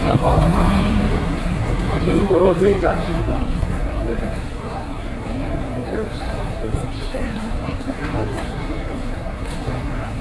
台北市中山區, Taiwan - Small roadway
Traffic Sound, Noon break a lot of people walking in the road ready meal, Walking in the streets, Various shops sound
Taipei City, Taiwan, 2 May